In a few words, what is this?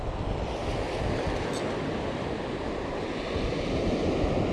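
ocean surf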